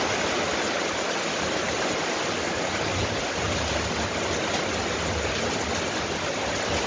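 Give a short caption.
Steady rain falling on corrugated metal roofing and a wet yard, a dense even hiss.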